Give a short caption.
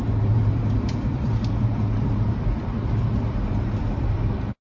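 Steady low rumble of a vehicle driving, engine and road noise.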